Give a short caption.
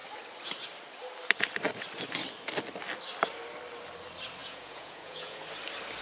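Sharp clinks and taps of a knife and cutlery on ceramic plates as a layered crepe cake is cut and served, over a steady insect buzz.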